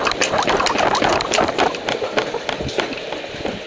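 Quick, irregular footsteps on a hard tiled floor, with clicks and rattles from carried gear and rustling clothing as the wearer hurries along.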